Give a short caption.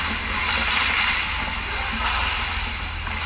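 Ice hockey play around the net: skate blades scraping and carving the ice.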